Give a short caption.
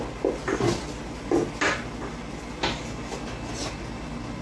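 Wooden spoon knocking and scraping against a stainless steel mixing bowl while stirring cake batter, in irregular clunks.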